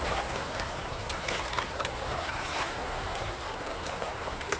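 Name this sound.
water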